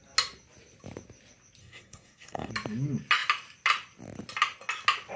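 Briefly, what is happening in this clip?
Metal cutlery clinking and scraping on a glass plate of food as it is cut and stirred. The clicks are sharp and irregular.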